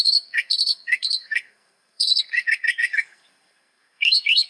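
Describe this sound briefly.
Northern mockingbird singing.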